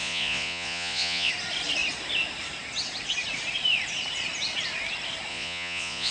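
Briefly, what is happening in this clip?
Many small birds chirping and calling over a quiet open-air background.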